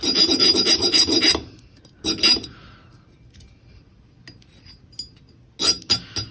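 Hand file rasping across the cut end of thin decorative bezel wire held on a steel bench block, in quick strokes, filing the end flat and straight so the seam will close tightly for soldering. The filing runs for about a second and a half, gives one short burst, pauses for about three seconds, then starts again near the end.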